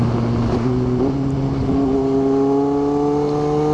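Kawasaki Z750 motorcycle's inline-four engine running under way, its pitch dipping briefly about a second in, then climbing slowly and steadily as the bike accelerates in gear, over a rush of wind on the helmet camera.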